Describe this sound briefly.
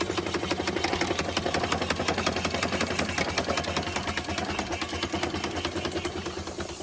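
Model live-steam traction engine running fast.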